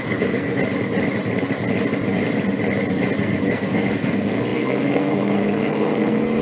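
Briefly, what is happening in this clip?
A car engine running steadily at high volume.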